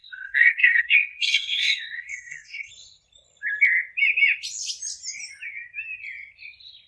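A bird singing two long warbling phrases of quick, varied chirps, the first starting about half a second in and the second about three and a half seconds in, with a short gap between them.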